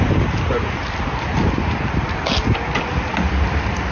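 Wind rumbling on the microphone, with a few light clicks about two and a half to three and a half seconds in as the car's driver door is unlatched and swung open.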